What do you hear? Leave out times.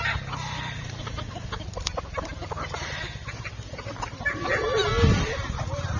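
A flock of free-ranging hens and roosters clucking and calling in scattered short calls.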